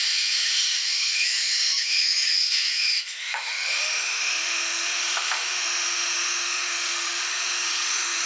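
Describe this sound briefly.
Dremel rotary tool on a flexible shaft running at high speed, grinding the steel of a knife's tang, a steady high whine.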